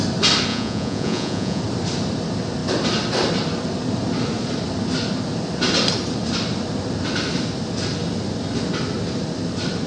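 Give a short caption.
A steady low rumble, with scattered light taps and scrapes of a metal fork on a steel tray as whipped egg white is spread over the kabab.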